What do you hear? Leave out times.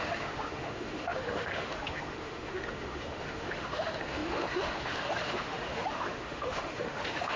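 River water flowing past the bank: a steady rush of moving water that swells and eases a little, dotted with small splashes and gurgles.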